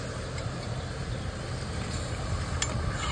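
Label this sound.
hose bib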